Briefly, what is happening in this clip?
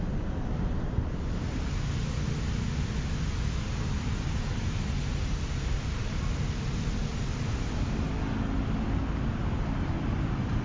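Street traffic on a busy city road: a steady rumble of passing vehicles.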